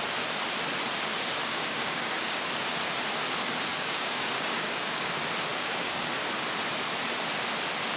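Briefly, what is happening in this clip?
Steady rushing of a waterfall.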